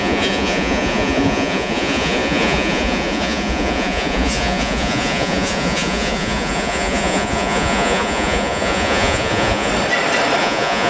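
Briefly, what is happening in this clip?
Rake of Pullman coaches passing on the track, wheels clicking over the rail joints over a steady rolling noise.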